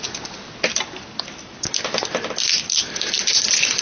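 AA batteries being handled by hand beside a plastic battery compartment: small clicks and clacks of the batteries knocking together, with crinkly, scratchy rustles. Sparse at first, then a busy run of rapid clicks and crackles in the second half.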